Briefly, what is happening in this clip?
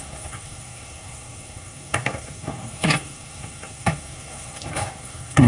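A large plastic tub being hand-washed in a stainless kitchen sink: water running and splashing, with scattered knocks and clatters of the plastic against the sink.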